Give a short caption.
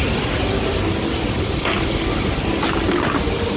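Steady low background hum with a few light clicks of boxed toy packaging being handled on a shelf.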